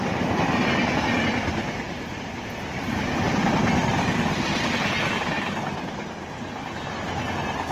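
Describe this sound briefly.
Express passenger train of LHB coaches passing close at speed: steady rush of wheels on rail with clickety-clack.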